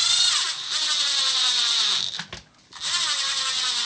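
Electric screwdriver driving screws into an RC truck's chassis: a motor whine that slowly drops in pitch as each screw tightens. It runs twice, stopping briefly about two and a half seconds in and starting again.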